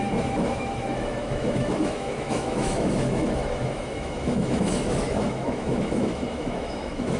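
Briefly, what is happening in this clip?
Train running on rails with a steady rumble.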